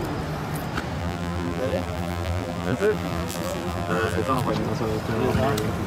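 Indistinct voices talking over a steady low hum of city street traffic; the talk grows busier in the second half.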